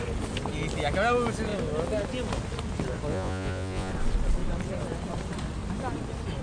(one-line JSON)
{"title": "Calle Francisco Tomás y Valiente, Madrid, España - Francisco Tomás y Valiente Street", "date": "2018-12-10 10:25:00", "description": "The Street has two roads. In the center there are trees and stone benches. I sit down on one bench and switch on the microphone. People moves around me. It can be heard steps and conversations. Men and women voices. One bicycle pass. There are two girls speaking English. Someone coughs. One man is dragging a trolley in the way to the station. Another bicycle: this time the wheels sound can be heard. Someone dragging other trolley. Steps of rubber boots.\nRecorded with a Zoom H4n", "latitude": "40.54", "longitude": "-3.70", "altitude": "728", "timezone": "Europe/Madrid"}